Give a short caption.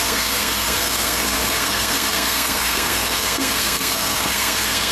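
Ground taco meat sizzling steadily in a skillet while a spatula stirs and scrapes through it, with small scattered scrapes and clicks.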